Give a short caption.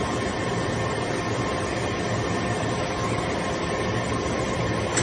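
Hydraulic briquetting press's power unit running, a steady machine hum from the pump and motor with a few faint held tones.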